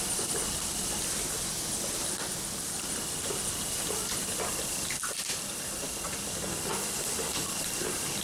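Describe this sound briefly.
Squid tentacles sizzling on an electric tabletop grill.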